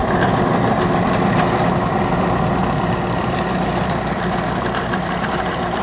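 Super Max milling machine running steadily, a center drill cutting a starting hole into thick steel plate.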